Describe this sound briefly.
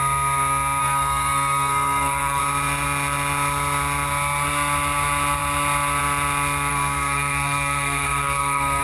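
The electric motor and propeller of a Carl Goldberg Electra RC sailplane run at a steady whine.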